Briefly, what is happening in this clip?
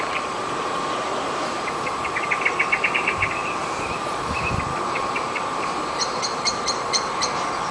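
Small birds chirping in quick repeated runs of short high calls.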